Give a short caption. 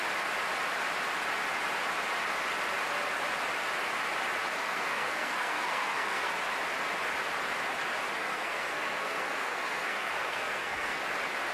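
Large concert-hall audience applauding, a dense, steady roar of clapping.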